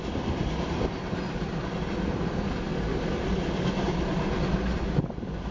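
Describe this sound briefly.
Loaded covered hopper cars of a freight train rolling past, with a steady, loud rumble of steel wheels on rail.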